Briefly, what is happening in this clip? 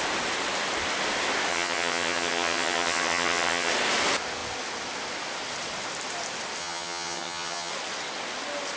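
Heavy rain pouring down, a steady, dense hiss that steps up or down in level a few times.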